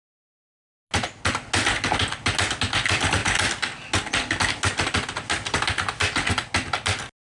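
Rapid, irregular clatter of keys being typed, starting about half a second in and stopping abruptly near the end.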